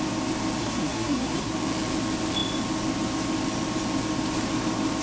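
Steady low room hum with a faint hiss and no distinct events; the fine wire-wrapping by hand makes no clearly audible sound.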